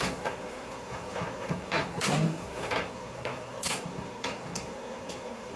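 Over-the-range Kenmore microwave door being eased open by its handle, with a few sharp clicks from the door latch and interlock switches, the loudest about two seconds in. A faint steady hum runs underneath.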